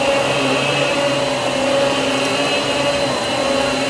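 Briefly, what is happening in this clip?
Riccar Pizzazz canister vacuum running steadily with its electric power head, the brush head pushed back and forth across carpet. The motor's hum holds an even pitch throughout.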